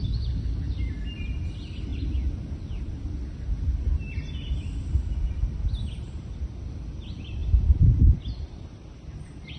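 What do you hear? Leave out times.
Birds chirping and calling in short, scattered notes over a steady outdoor background.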